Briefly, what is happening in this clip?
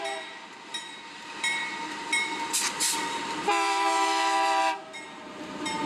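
Train horn sounding for a grade crossing in several blasts.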